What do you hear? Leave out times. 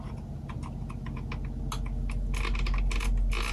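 Hex driver clicking and scraping against a small screw head on an RC buggy's steering as it is turned, in short irregular clicks: the driver is hard to seat squarely in the screw.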